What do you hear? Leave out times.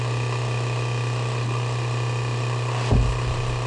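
Steady low electrical hum.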